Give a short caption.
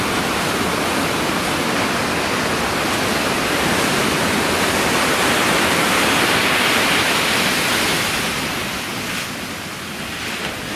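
Ocean surf breaking and washing up a sandy beach.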